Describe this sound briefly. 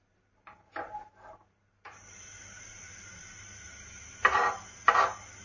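A steel spatula scraping and knocking against a flat tawa griddle.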